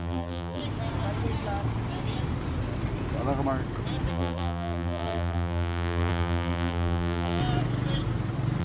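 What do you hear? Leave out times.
Cars and SUVs driving slowly past at close range, a steady engine and road rumble, with people's voices in the background.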